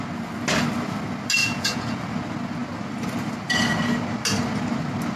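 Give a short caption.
A steel spoon knocks and scrapes against a steel pan and the rim of a steel pressure cooker as masala is tipped into it. There are about five sharp metallic clinks with brief ringing, over a low steady hum.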